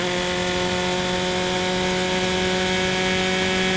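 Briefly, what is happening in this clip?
Single-seater race car engine at high revs under full throttle, heard from onboard.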